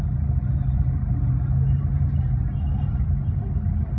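Steady low rumble of idling vehicle engines in traffic stopped at a red light, heard from inside a vehicle's cabin.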